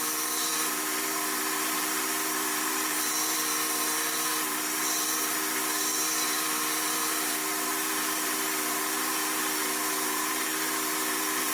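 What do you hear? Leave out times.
Belt grinder running steadily while a steel dagger blade is ground against its abrasive belt, throwing sparks.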